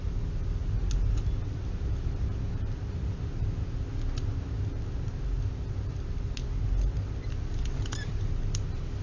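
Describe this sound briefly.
Small metallic clicks and clinks of a handcuff lock being picked with an improvised pick, coming irregularly, with a few sharper clicks standing out.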